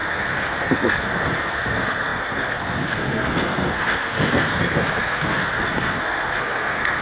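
Steady rushing wind and handling noise on the microphone of a small camera carried on foot, with a few faint passing voices.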